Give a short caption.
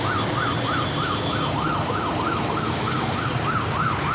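A siren warbling rapidly up and down without a break.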